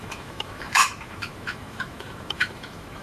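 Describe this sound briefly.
Small clicks and ticks of a metal drink can being handled.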